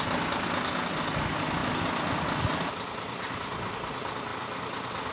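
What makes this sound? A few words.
diesel engine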